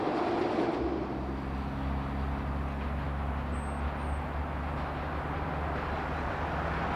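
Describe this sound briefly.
Narrow-gauge passenger train running past with its wheels clattering over the rail joints.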